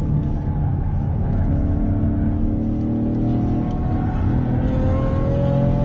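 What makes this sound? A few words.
car engine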